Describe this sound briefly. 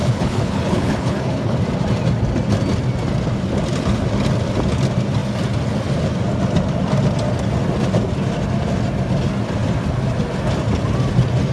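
Roller coaster train running along its track, a steady loud rumble from the wheels with wind buffeting the microphone, heard from a seat in the car.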